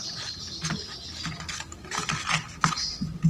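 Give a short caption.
Printed cardstock being handled and pressed between fingers: irregular rustling and crinkling with scattered small clicks and taps.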